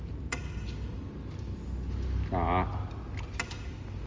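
Metal chopsticks clinking against a ceramic plate: two short, ringing ticks, about half a second in and again near the end.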